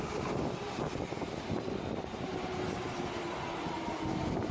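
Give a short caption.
Seibu 20000 series electric train pulling into a station: wheels clattering on the rails, with a whine that falls steadily in pitch as the train brakes.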